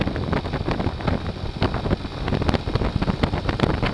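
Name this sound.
wind noise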